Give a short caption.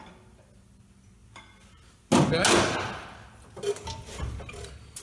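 Metal clanking at an engine hoist.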